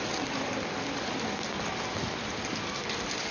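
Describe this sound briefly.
Rain falling onto a street covered in standing water: a steady hiss, with scattered sharper drip and splash ticks.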